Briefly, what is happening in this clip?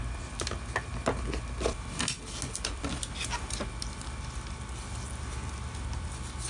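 Hands handling small plastic packing items: scattered clicks and taps of a clear plastic carry case and containers, with brief rustles of plastic packaging, over a steady low hum.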